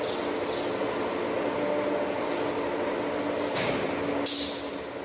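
Automatic silage packing machine running: a steady motor hum with several held tones, broken about three and a half and four and a half seconds in by short hisses of compressed air from its pneumatic actuators, after which the running sounds quieter.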